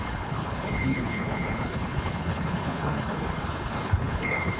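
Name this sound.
background noise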